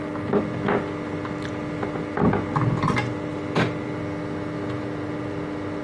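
About six light clicks and knocks of small hand tools and parts being handled and set down on a workbench, over a steady hum. The clicks stop about three and a half seconds in, leaving only the hum.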